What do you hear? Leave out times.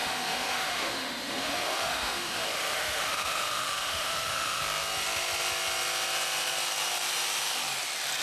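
Jigsaw running and cutting through a laminated desk top, with a steady motor whine and blade buzz.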